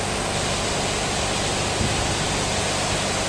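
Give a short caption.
Risense double-arm touchless car wash machine spraying high-pressure water over a car: a steady hiss of spray with a steady machine hum underneath.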